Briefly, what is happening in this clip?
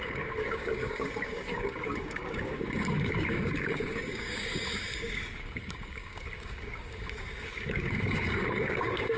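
Scuba diver's breathing underwater.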